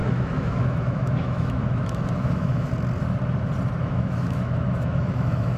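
Steady street traffic noise, led by a low, even engine hum from vehicles close by.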